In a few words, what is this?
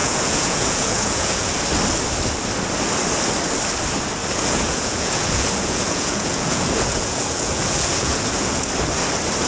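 wind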